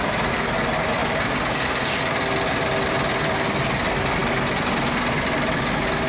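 Scania truck on the move: the engine runs with a steady drone over constant road noise.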